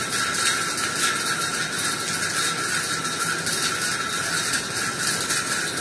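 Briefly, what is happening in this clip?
Steady rain falling on trees and a wet concrete balcony, an even hiss with many fine drop ticks and no break.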